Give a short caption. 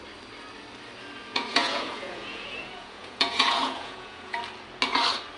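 Squid sizzling as it stir-fries in a wok, with a spatula scraping and turning it.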